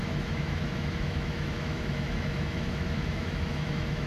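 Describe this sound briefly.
Cabin noise of a Boeing 787-8 taxiing, its Rolls-Royce Trent 1000 engines at taxi power: a steady low rumble with a steady mid-pitched hum over it.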